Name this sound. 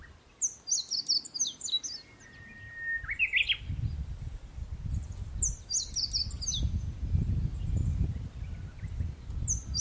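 songbird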